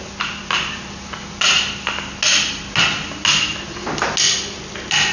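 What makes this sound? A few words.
roller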